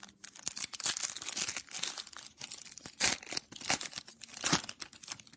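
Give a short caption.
A foil trading-card pack wrapper being torn open and crinkled in the hands.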